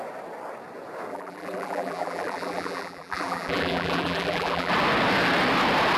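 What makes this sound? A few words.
jet engine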